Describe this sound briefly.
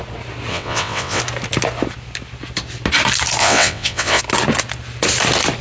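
Hands unpacking a boxed leather planner: a rigid cardboard box lid lifted off and a cloth dust bag handled, giving light taps, scrapes and rustling.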